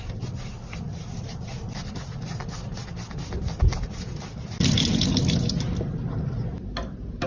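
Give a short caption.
Wet makeup sponge squeezed and rinsed in gloved hands over a steel sink: faint squelching and water.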